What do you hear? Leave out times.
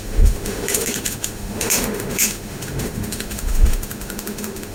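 Close-miked ASMR handling sounds: irregular light clicks, scratching and rustling of small objects moved around the head, with a few soft low thumps.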